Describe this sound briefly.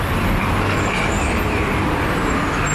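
Road traffic on a city street running steadily.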